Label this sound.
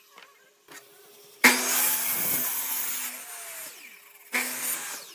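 power tool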